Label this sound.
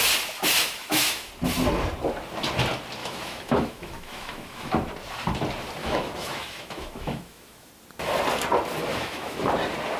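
scraping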